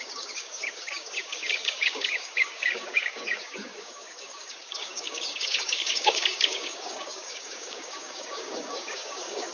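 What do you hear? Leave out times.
Background birds and insects.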